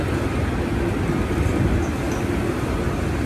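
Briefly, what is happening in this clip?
Steady din of road traffic and construction machinery, with a steady droning tone throughout and a few brief sharp sounds.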